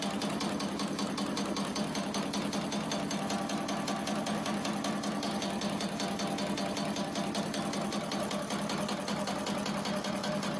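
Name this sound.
industrial machine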